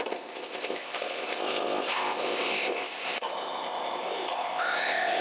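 Ashok Leyland tipper lorry's diesel engine running, at first a rough noisy rumble. About three seconds in, a steady engine tone comes through. Near the end it rises and wavers in pitch as the engine is revved.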